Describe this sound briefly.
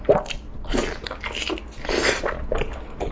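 Close-miked eating of braised beef tendon: biting and chewing, with sticky, wet mouth clicks and smacks in quick succession.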